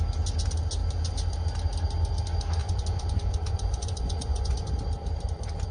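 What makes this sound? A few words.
diesel locomotive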